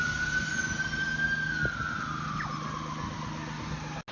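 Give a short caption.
Ambulance siren over the steady rumble of idling city traffic: a high warbling tone.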